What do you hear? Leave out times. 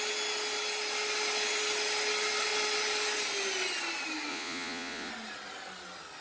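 Homemade CNC router's spindle running with a steady whine as its V-bit cuts lettering into a wooden plaque, with rasping cutting noise.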